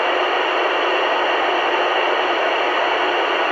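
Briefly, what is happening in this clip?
Steady loud FM receiver hiss from a Yupiteru multi-band receiver tuned to the ISS downlink on 145.800 MHz: open-squelch noise with no station on the channel, as the space station has stopped transmitting between answers.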